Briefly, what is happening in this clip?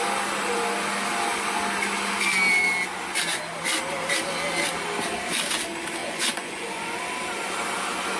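Electric centrifugal juicer running steadily, its motor whirring while napa cabbage leaves are pushed down the feed chute onto the spinning grater disc. Irregular clusters of crackles and clicks come through several times as the vegetables are shredded.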